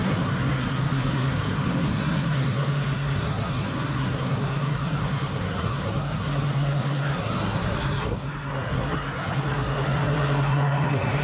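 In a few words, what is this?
lawn mower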